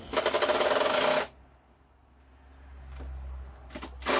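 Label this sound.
power drill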